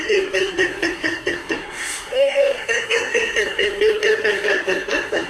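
A man laughing in a long run of quick, rhythmic ha-ha pulses, breaking off briefly about two seconds in, then laughing on in a second run.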